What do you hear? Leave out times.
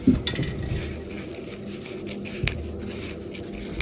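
Small scissors snipping through a ball python's leathery eggshell, with faint, scattered snips and clicks.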